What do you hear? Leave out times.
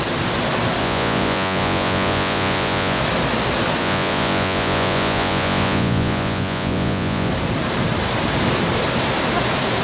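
Steady, loud rush of the FlowRider surf simulator's pumped sheet of water streaming up the ride surface under a bodyboarder.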